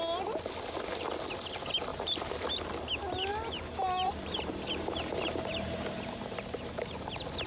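A flock of ducklings peeping nonstop, many short, high, overlapping calls, with some lower calls mixed in.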